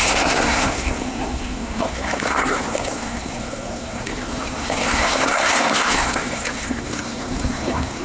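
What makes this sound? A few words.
water splashing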